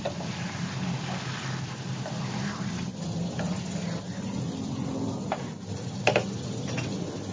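Chicken pieces and grated tomato sizzling gently in oil in a frying pan while a spatula stirs them, with a few light clicks and scrapes of the spatula against the pan in the second half.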